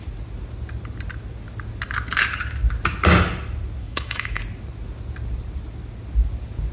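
Close-up handling sounds of small plastic and metal items: rustling and light clicks, with one sharp click a little before halfway as the lid comes off a small metal tin of glitter, then a few lighter ticks.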